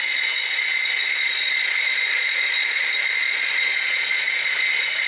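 Corded electric drill running steadily with a 25 mm diamond hole saw held at an angle against a glazed ceramic pot, scoring the surface to start a hole: a steady high-pitched whine over a hiss.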